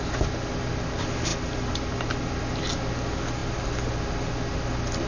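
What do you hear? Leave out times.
Sparse, scattered clicks of a computer mouse and keyboard, about eight in all, over a steady low electrical hum.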